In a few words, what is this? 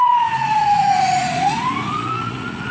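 ambulance siren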